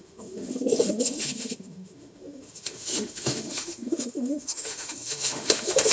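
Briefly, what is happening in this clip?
Domestic pigeons cooing over and over, low and throaty, several birds overlapping.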